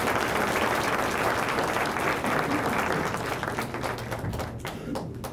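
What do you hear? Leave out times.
Audience applauding.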